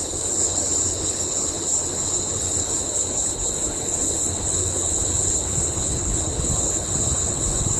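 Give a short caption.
Steady high-pitched chorus of late-summer insects, such as crickets, holding one bright high pitch with a fainter lower tone beneath it, over a faint low rumble.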